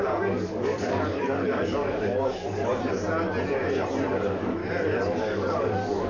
Speech > Conversation / Crowd
Mumbo Jumbo bus 1 and 2
XY, Rode, Tascam, solo-crowd, crowd, NT5, processed, FR-AV2, indoor, mixed, mumbo-jumbo